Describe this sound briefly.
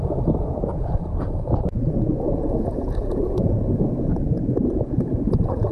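Muffled underwater audio from a GoPro held in a river: a dense, low rumble of moving water. A few short knocks.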